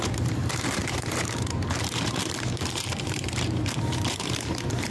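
Handling noise of a phone being moved and propped up: steady rustling and rubbing on the microphone with small clicks, over a constant low hum.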